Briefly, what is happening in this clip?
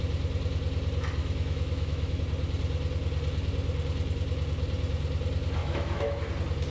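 Grove mobile crane's propane-fuelled Onan engine idling steadily.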